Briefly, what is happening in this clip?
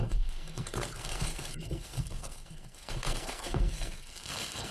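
Corrugated cardboard box being opened by hand.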